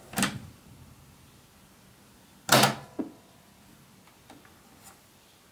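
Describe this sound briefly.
Clicks of the Grundig RR240 radio cassette recorder's top buttons and switches being worked by hand.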